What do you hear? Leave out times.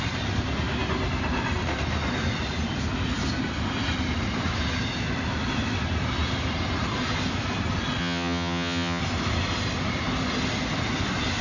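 Intermodal freight train's double-stack container cars and trailer-carrying flatcars rolling past, steel wheels rumbling and clattering over the rails at a steady level.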